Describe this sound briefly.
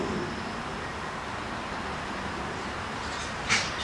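Steady background noise.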